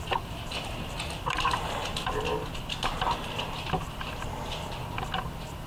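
Scattered light clicks and knocks of small objects being handled and set down, with one sharper knock about one and a half seconds in.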